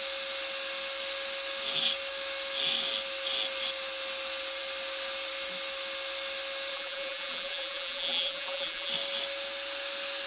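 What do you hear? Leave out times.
Motor-driven power engraver running as its graver cuts into a coin.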